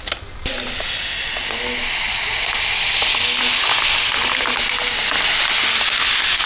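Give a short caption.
Table salt pouring from a plastic packet into a cast iron wok: a steady hiss of falling granules.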